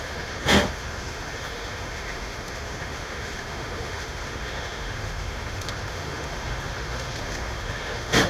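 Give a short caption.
Steady rushing of a shallow rocky creek, with four short noises from close by.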